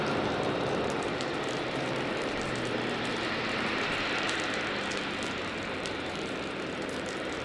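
Steady drone of parked jet airliners on the apron, with a low hum underneath and light scattered ticks.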